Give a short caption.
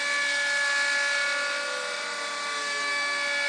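Small variable-speed laminate router on a homemade CNC machine running at a steady high whine while cutting into a pine board.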